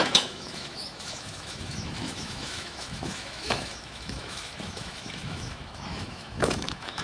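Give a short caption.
Small metal wheels of a hand-pushed cart rattling and knocking in irregular bursts over rough asphalt.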